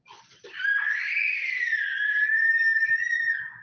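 A small child's long, high-pitched scream that rises in pitch at first and then holds steady for about three seconds before fading.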